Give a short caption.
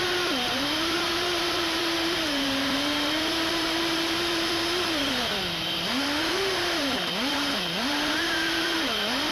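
SH PT21-P3 nitro glow engine of a 1/8-scale buggy, heard up close from on the car, revving up and down with the throttle.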